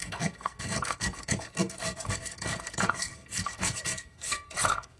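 Razor knife blade scraping old foam and glue off the metal basket rim of an 8-inch EPI Model 100 woofer in quick, repeated strokes, stopping near the end. The old foam is being stripped down to bare metal so the new foam surround will glue on.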